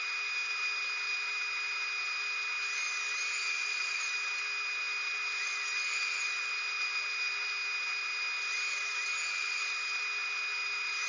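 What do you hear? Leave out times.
Power tool's electric motor running steadily with a high whine.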